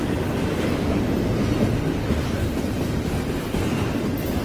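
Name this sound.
freight train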